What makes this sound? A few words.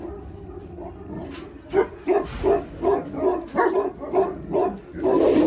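dog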